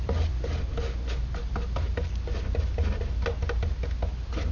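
A small epoxy brush dabbing and stroking fiberglass cloth into wet epoxy against the inside of a fiberglass cowl: irregular soft taps and scratches, several a second, over a low steady hum.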